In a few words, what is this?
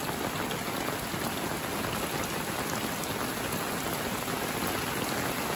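rain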